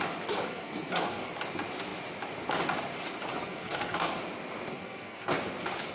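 Irregular knocks and scrabbling as kittens tumble and wrestle in a wire cage with a plastic tray, about a knock every half second to second.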